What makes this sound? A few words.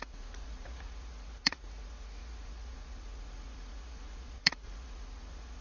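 computer mouse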